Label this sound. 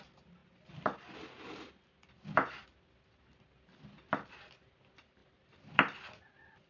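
knife chopping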